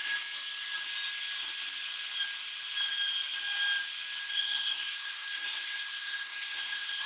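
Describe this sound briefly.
Trim router mounted as the spindle of a homemade CNC machine, running at full speed with a steady high whine over a hiss while its pointed bit engraves into a wooden board.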